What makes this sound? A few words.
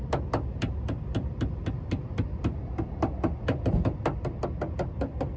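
tapping tool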